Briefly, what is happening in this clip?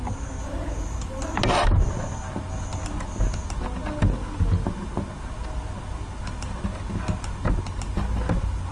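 Scattered computer mouse clicks and keyboard taps over a steady low hum.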